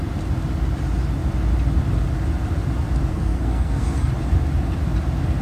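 Steady low rumble inside a stationary car's cabin, the sound of the car idling.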